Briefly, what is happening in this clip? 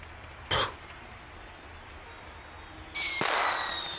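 Fireworks.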